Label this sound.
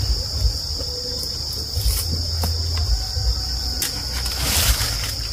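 insects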